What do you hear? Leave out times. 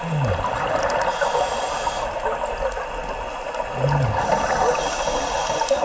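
A scuba diver breathing underwater through a regulator.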